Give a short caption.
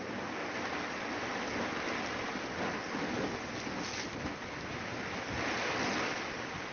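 Heavy rain pouring down in a storm, a dense hiss that swells and eases in waves several times.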